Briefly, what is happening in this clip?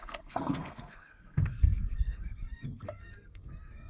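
A bird calling: a quick run of short, arched high cries, repeated many times, over a low rumble.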